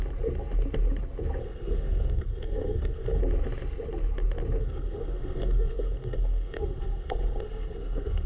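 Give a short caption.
Choppy harbour water slapping and sloshing against a small boat's hull over a steady low rumble, with a few sharper knocks and splashes at irregular moments.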